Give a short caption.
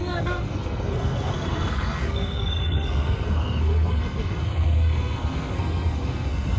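Busy city road traffic.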